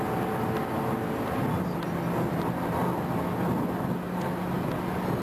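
Audi S3's turbocharged four-cylinder engine and road noise heard from inside the cabin while driving, a steady drone whose note changes and drops about one and a half seconds in.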